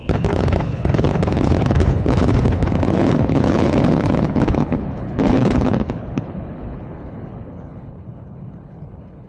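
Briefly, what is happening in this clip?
Large fireworks shells bursting.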